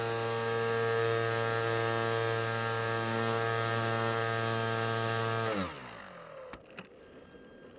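Brushless electric motor and propeller of a Radian Pro glider running steadily under power, heard from on board as a loud buzzing whine with many overtones. About six seconds in the motor is cut and the whine slides quickly down as the propeller winds down. What remains is a low hiss of air with two faint clicks.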